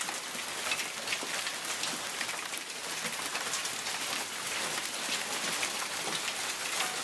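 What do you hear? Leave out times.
Hail mixed with heavy rain falling on hard outdoor surfaces: a dense, steady patter of countless small ticks over the hiss of the downpour.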